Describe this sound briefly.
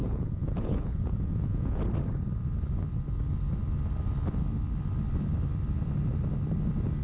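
Heavy wind buffeting the microphone at highway speed on a Honda CB 250 Twister, with the single-cylinder engine's steady drone under it as the loaded bike is held wide open near its top speed.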